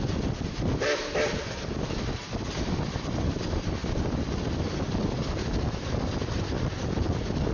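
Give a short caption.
Nickel Plate Road Berkshire 2-8-4 steam locomotive No. 765 and its passenger train running along the track, heard close alongside from a moving car, under a steady rush of road and wind noise.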